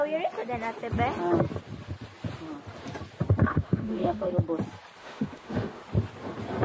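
People talking, among them a high-pitched child's voice, in short bursts with pauses.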